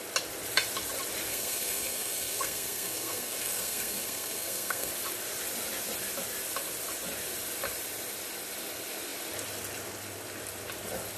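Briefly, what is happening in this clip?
Chopped onions sizzling as they fry in mustard oil in a pressure-cooker pot, stirred with a wooden spatula; the onions are browning.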